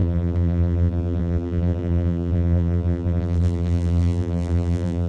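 Steady low rumble of a Circle Line MRT train standing at an underground station platform. Scattered hissy clicks come in during the last couple of seconds, and a steady tone starts near the end.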